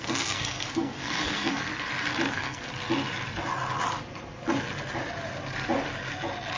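Plastic toy tuk-tuk rolled by hand across a tiled floor, its wheels and plastic body giving a steady mechanical rattle with a short click about every two-thirds of a second.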